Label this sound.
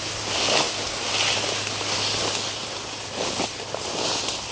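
footsteps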